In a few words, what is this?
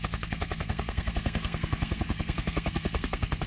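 helicopter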